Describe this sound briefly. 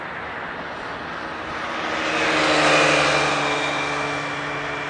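Motor vehicles passing close by in several swells that rise and fade.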